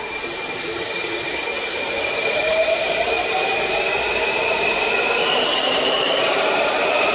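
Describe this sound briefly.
Washington Metro subway train pulling out of an underground station and accelerating, getting steadily louder.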